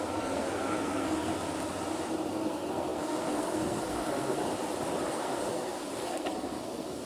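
Amtrak bilevel passenger cars rolling across a steel girder railway bridge: a steady rumble of wheels on the rails that fades away near the end.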